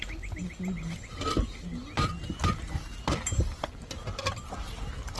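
Concrete blocks being set and knocked into place on a block wall: a few sharp knocks, the loudest ones in the middle.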